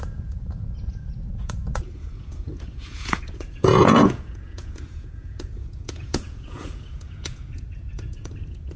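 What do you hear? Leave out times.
Scattered food-preparation handling sounds: light clicks and rustling.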